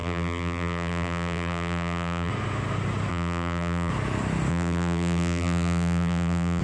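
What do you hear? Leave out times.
Road traffic.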